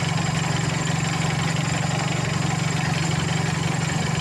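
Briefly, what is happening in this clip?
Toyota 2E four-cylinder engine idling steadily.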